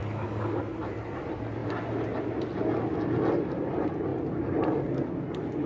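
Fixed-wing aircraft flying overhead: a steady engine rumble with a low hum underneath, growing a little louder about two and a half seconds in.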